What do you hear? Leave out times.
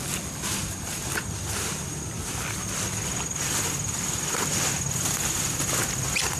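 Field insects give a steady high-pitched trill.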